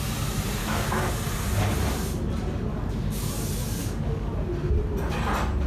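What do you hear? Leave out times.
Steady background hiss that drops out and returns several times, with a few faint short sounds over it.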